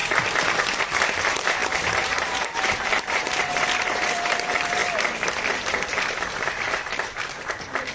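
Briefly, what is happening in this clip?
Theatre audience applauding.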